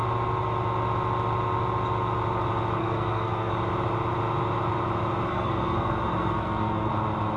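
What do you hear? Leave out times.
Engine and pusher propeller of a Celier Xenon gyroplane, heard from inside its cockpit, running steadily at flying power.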